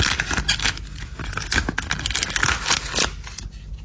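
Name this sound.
foil wrapper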